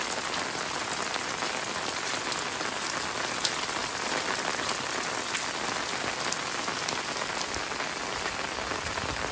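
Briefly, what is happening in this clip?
Heavy rain falling steadily, a dense hiss of drops on roofs and the wet paved lane with scattered individual drip ticks.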